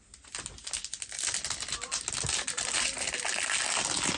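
Foil wrapper of a Bowman baseball card pack crinkling as it is handled and torn open. The crackling starts about half a second in, builds to its loudest in the second half, and eases near the end.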